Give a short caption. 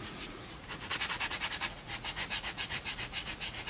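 Sandpaper on a hand sanding block rubbing over a small polystyrene model-kit part in quick back-and-forth strokes, cross sanding to flatten raised mold marks. The scraping stops briefly a few times.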